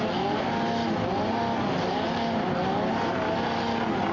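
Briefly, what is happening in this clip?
Several banger-racing cars' engines revving together on a dirt track, their pitches rising and falling and overlapping as the cars race and jostle.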